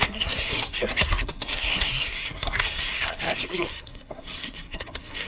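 Clicks and knocks of a baitcasting reel being handled and cranked, with water moving around a small boat.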